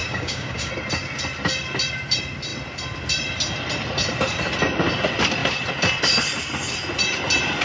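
Metra bilevel gallery passenger cars rolling past at close range. The wheels clack in a rapid, steady rhythm over the rail joints, over a low rumble and a steady high-pitched whine.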